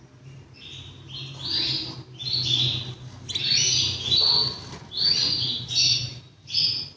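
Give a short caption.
Male canary singing: short chirping phrases in quick succession.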